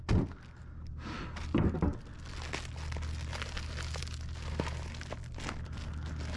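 A hatchet blade knocking a few times against a wooden table as it hacks at a plastic baggie, then a long stretch of plastic wrapping crinkling as gloved hands pull it open.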